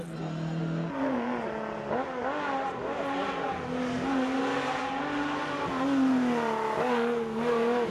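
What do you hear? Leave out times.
Historic rally car engine revving hard up a hillside stage, its pitch repeatedly climbing and dropping with gear changes and lifts for the hairpins.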